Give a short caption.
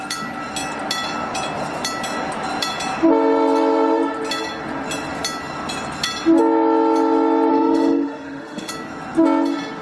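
Diesel locomotive horns giving a horn salute: five blasts, some long and some short.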